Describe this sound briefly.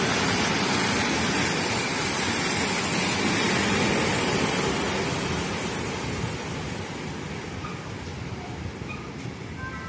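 Container freight train wagons rolling past.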